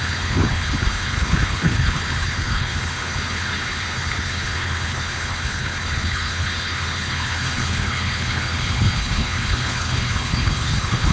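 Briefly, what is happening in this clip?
An engine running steadily with an even low hum.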